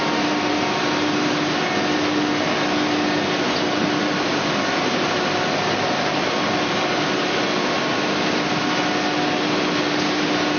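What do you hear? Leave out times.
Industrial edge sanding line running: a loud, steady rushing noise from the sanding machines and their dust extraction, with several faint steady motor tones over it.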